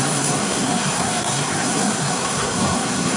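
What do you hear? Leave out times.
Marinated duck meat sizzling steadily on a hot grill plate over a steady low hum.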